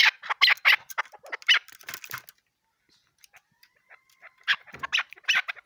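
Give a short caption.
Chukar partridge calling.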